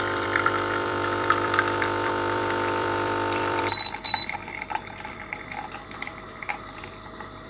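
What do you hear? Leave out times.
A 19-bar capsule espresso machine brewing.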